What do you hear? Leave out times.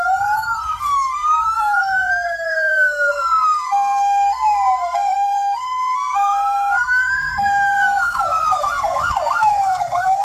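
Sirens of the fire station's parked fire engine and van sounding together as a tribute: several slow rising-and-falling wails overlap throughout.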